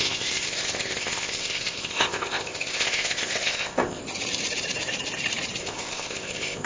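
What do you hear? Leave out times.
Hand work on metal parts at a bench vise: irregular scraping and rubbing strokes with a few light metallic clicks.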